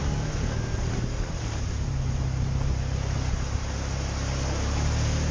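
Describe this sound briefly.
Side-by-side UTV engine running as it drives.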